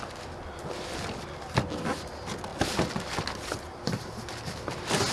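Cardboard shipping box being opened by hand: flaps pulled back and folded, with scattered light knocks and scrapes, one sharper knock about two seconds in, and a denser rustling scrape of cardboard near the end.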